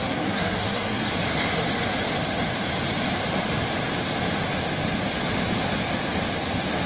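Steady, even rushing roar of a tall waterfall plunging into a gorge.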